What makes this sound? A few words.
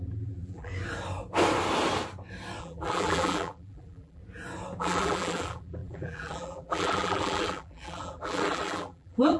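blowing breath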